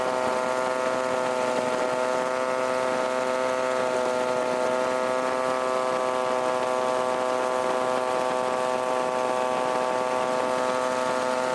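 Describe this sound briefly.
Steady drone of a propeller aircraft's engine heard in flight.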